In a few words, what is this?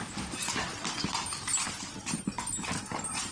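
horse hooves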